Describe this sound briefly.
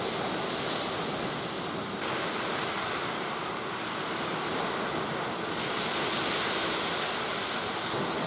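Waves washing and wind blowing at sea, with wind buffeting the microphone and a faint steady low hum beneath.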